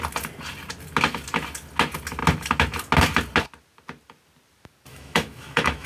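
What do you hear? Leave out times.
Hands kneading, squeezing and slapping sticky bread dough in a plastic bowl.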